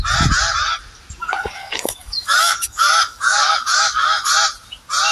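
Crows cawing: short calls repeated in quick runs of two to five. A low rumble sounds near the start and a sharp click about one and a half seconds in.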